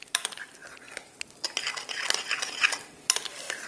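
Metal spoon stirring a thick, sticky banana-and-oat batter in a glass bowl: irregular scraping and clinks of the spoon against the glass.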